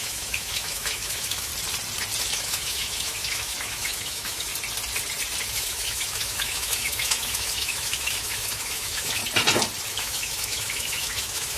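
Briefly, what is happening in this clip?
Cornflour-battered chicken leg pieces shallow-frying in hot oil over high heat: a steady sizzle thick with fine crackling.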